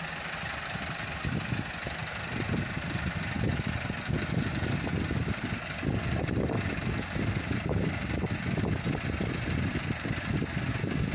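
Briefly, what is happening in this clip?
Massey Ferguson 385 tractor's four-cylinder diesel engine running steadily near idle.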